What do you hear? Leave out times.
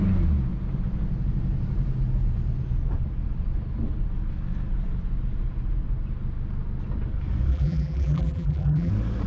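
Toyota Hilux Vigo pickup's engine heard from inside the cabin, running steadily at low speed.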